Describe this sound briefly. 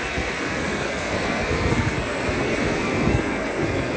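Ocean surf washing steadily onto the beach, with wind gusting over the microphone.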